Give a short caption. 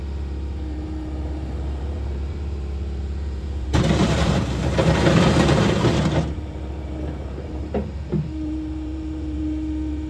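Mecalac 6MCR wheeled excavator's diesel engine running steadily.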